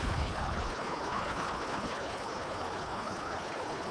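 Shallow mountain creek rushing over a rocky bed, a steady close hiss of running water, with a low rumble in the first second.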